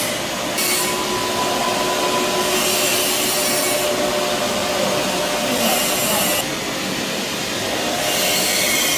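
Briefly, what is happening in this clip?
Continuous machine running noise with a few steady hum tones underneath.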